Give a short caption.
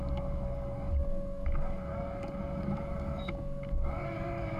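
Worx Landroid robotic lawnmower running: a steady motor hum with the rumble of its wheels over grass.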